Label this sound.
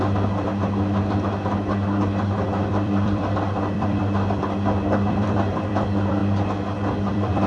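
washing machine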